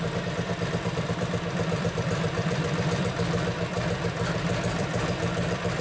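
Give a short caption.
1965 Harley-Davidson Panhead 74 ci V-twin idling steadily, its firing pulses even and unbroken.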